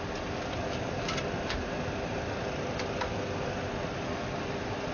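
Steady engine and airflow noise in a Boeing 737 full flight simulator cockpit, with a few sharp clicks of cockpit switches and selectors: a quick cluster about one and a half seconds in and two more around three seconds in.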